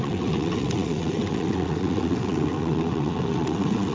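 Kubota DC70 combine harvester's diesel engine running steadily as the machine moves forward through the rice.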